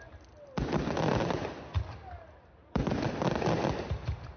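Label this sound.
fireworks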